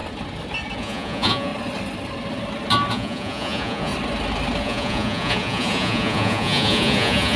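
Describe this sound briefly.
Egg frying in hot oil in a wok.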